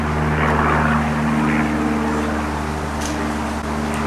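A steady engine drone, even in pitch throughout, starting suddenly just after the start.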